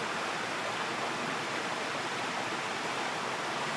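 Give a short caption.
Shallow creek water flowing steadily over stones.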